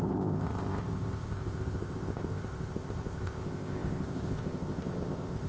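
ATV engines idling low and steady with a light pulsing beat, the quads stopped in line on a trail.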